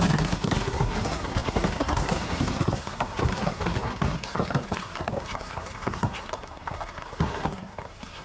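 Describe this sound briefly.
Land Rover Discovery 4's tyres breaking through and crunching over ice on a frozen road, in a dense run of loud cracks.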